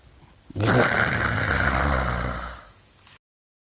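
A person voicing a bear's growl, 'grrrr', as printed on the page: one rough growl of about two seconds that starts just under a second in and fades out.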